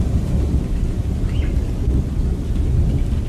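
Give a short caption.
Thunderstorm: a long, low rolling rumble of thunder over steady rain.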